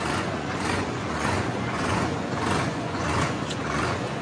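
Tractor engines running as tractors drive along the road, heard from a moving vehicle in the convoy.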